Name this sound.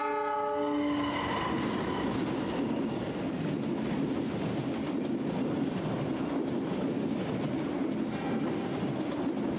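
train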